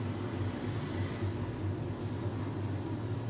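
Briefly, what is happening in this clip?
A steady droning noise, even and unbroken, like a machine running in the room.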